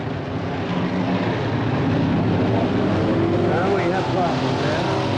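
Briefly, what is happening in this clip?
A field of stock cars racing around the track, several engines running hard together.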